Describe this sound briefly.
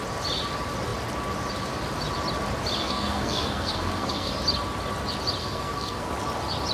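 Street traffic ambience.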